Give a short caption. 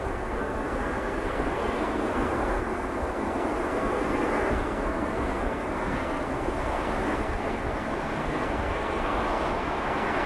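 Twin turbofan engines of a Boeing 787-8 at take-off thrust.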